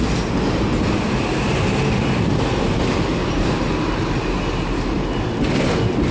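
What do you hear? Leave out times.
Hong Kong double-decker electric tram running along street track, heard from on board the upper deck: a steady rumble of steel wheels on the rails.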